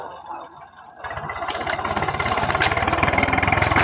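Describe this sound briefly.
Swaraj 744 tractor's three-cylinder diesel engine working under load while pulling a two-bottom mouldboard plough.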